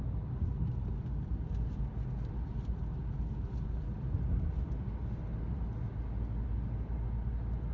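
Steady low rumble of engine and tyre noise heard from inside the cabin of a car driving along a road.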